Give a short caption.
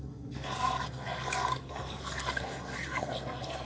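A spoon stirring thick cream of mushroom soup and milk in a metal pot.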